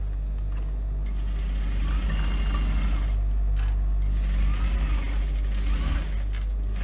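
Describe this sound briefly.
Global industrial sewing machine stitching a faux-leather seam in short runs with brief pauses, over the steady low hum of its motor.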